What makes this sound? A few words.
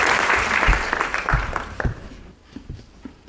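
applause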